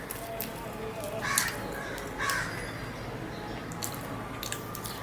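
Crows cawing in the background, a few harsh calls in the first half, strongest about one and two seconds in. Under them come soft clicks of luchi (puffed fried bread) being torn by hand and eaten.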